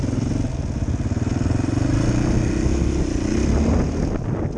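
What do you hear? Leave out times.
Dirt bike engine running under constantly changing throttle on a trail ride, its pitch rising and falling again and again. It is heard from the rider's helmet.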